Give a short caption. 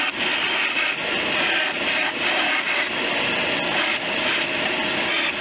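Bandsaw blade cutting curves in a maple board, running steadily through the wood.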